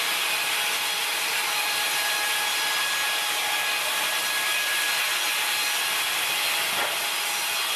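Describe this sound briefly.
Automatic horizontal band sawmill (MKS1200) running, its band blade sawing lengthwise through logs with a steady loud hiss and rasp.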